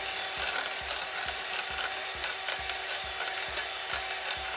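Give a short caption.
Electric hand mixer running steadily, its twin beaters whipping cream in a glass bowl.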